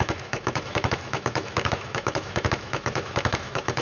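Leather speed bag struck lightly with bare fists, rebounding off a wooden platform: a faint, rapid, even patter of taps. The bag is hit quietly, back and forth.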